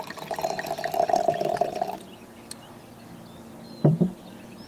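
Red wine (Merlot) poured from a bottle into a wine glass, splashing and filling for about two seconds, then a single dull knock about four seconds in.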